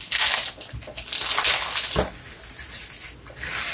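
Hands smoothing and pressing down a diamond painting canvas, its clear plastic cover film crinkling and rustling in short, irregular rustles.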